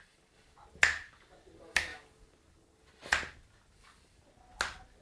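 Five sharp, dry clicks about a second apart, made by a person to catch the puppies' attention.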